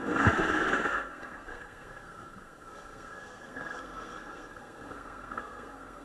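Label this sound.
dirt bike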